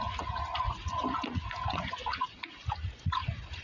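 Water lapping and splashing against the hull of a small boat, with small knocks and a faint steady whine through the first half.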